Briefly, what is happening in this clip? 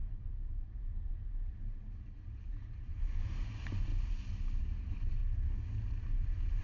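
A 2001 Subaru Forester driving over sand and dirt, heard from a camera mounted outside on the driver's window: a steady low rumble of the car with wind buffeting the microphone.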